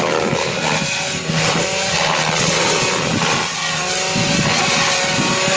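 SAB Goblin 500 electric RC helicopter flying aerobatics at low head speed: the rotor blades whoosh in repeated surges as they bite the air, over a motor and gear whine that shifts up and down in pitch with the changing load.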